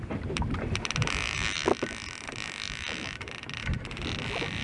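Steady rushing noise of a boat on open water, with wind on the microphone and scattered sharp clicks and knocks.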